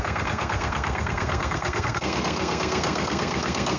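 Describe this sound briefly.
Mitsubishi MT372 garden tractor's 0.7-litre two-cylinder diesel engine running just after a start on starting fluid, with a rapid, even diesel clatter. Its dash has been modified, so the glow plugs can't be used.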